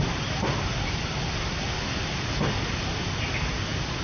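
Steady hiss of outdoor background noise, with three short knocks, two close together near the start and one just past the middle.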